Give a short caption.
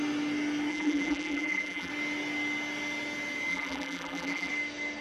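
Clicks and knocks of hard plastic parts as a narrow nozzle is fitted onto a Boman cordless handheld vacuum.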